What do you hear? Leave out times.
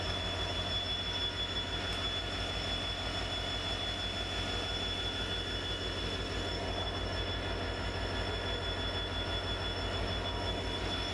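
WDP-4D diesel locomotive's 16-cylinder two-stroke EMD engine running under load as the train pulls out of the station, with a steady throb.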